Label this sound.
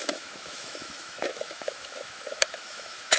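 handling noise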